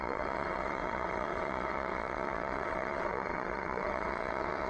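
Tamiya 1/16 M551 Sheridan RC tank's sound unit playing a steady simulated engine idle through its built-in speaker, while the turret traverses with a steady whine. The whine glides up, holds, glides down about three seconds in, then starts again about three and a half seconds in.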